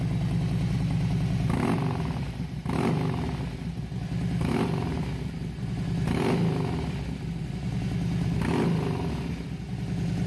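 2011 Harley-Davidson Fat Bob's V-twin running through Freedom Performance slip-on mufflers, idling and blipped about five times, each rev rising quickly and dropping back to idle.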